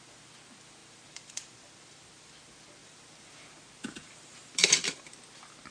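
Bench handling noises: a few faint clicks, then a short, sharp clatter about three and a half to four and a half seconds in as the soldering iron is set aside and the LED board is handled.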